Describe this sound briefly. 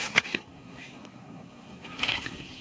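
Rustling and crinkling of wrapping material and plastic-packaged gifts being handled, in several bursts with a few sharp clicks and crackles.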